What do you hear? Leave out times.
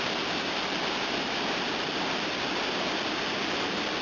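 Mountain creek at peak spring snowmelt runoff, a steady rush of whitewater pouring over boulders.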